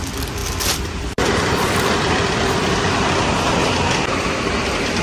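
Shopping cart wheels rolling over a smooth concrete store floor, a steady rumble. It breaks off abruptly about a second in and resumes slightly louder.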